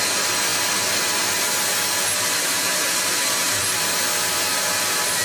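Tormach 15L Slant Pro CNC lathe running with its spindle turning: a steady whir with faint high whine tones.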